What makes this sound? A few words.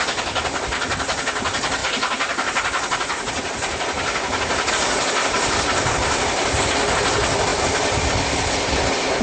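steam locomotive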